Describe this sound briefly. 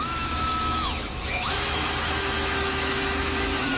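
Cordless drill boring into stacked 2x10 lumber in two runs.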